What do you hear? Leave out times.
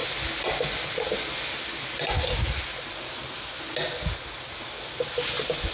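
Young papaya and spice paste sizzling in hot oil in a pan while being stirred, with repeated scrapes and knocks of the stirring utensil against the pan.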